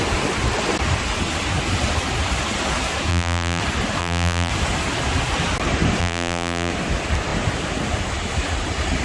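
Sea wind buffeting the microphone in gusts over the steady wash of waves breaking on a rocky shore.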